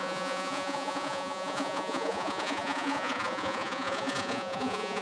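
A pack of Legends race cars on the track, their Yamaha 1200 cc four-cylinder motorcycle engines running at high revs. Several engine notes overlap at slightly different pitches, slowly rising and falling as the cars work through a turn.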